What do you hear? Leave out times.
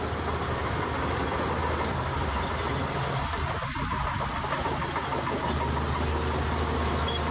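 Heavy construction machine's diesel engine running steadily.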